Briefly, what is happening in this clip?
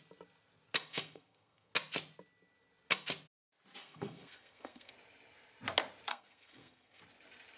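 Upholstery work on a wooden chair seat with jute webbing.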